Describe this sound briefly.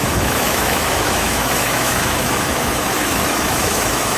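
Rescue helicopter flying past low overhead: a steady rush of rotor and turbine noise that slowly grows fainter as it moves away.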